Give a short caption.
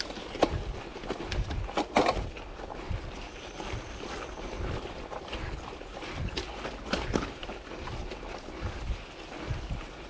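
Gravel bike rolling along a rough dirt and gravel trail: steady wind noise on the handlebar camera's microphone over the rumble of the tyres.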